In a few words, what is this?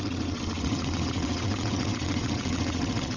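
car engine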